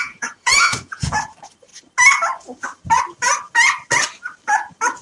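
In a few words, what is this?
puppy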